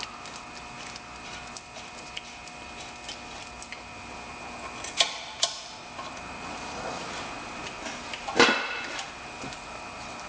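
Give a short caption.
Rear brake caliper bolts being run in and tightened with a ratchet wrench: a few separate metal knocks.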